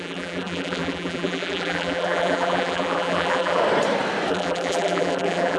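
Traffic noise heard from a bicycle: a steady rushing that grows louder about one and a half seconds in and stays up, with a few faint ticks in the second half.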